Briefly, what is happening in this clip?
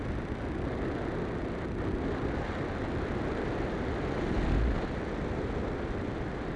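Steady rush of air over an electric RC glider's onboard camera and microphone in flight.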